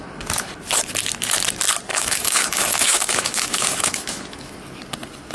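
Wrapper of a 2009-10 Panini Elite basketball card pack being torn open and pulled off the cards: a run of crinkling and tearing from about half a second in until nearly four and a half seconds in, then a few faint clicks as the cards are handled.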